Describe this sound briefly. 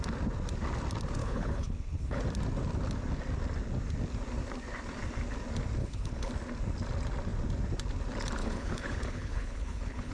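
Wind buffeting a ride-mounted camera's microphone at speed, with a heavy low rumble and scattered clatter and knocks from riding over rough trail.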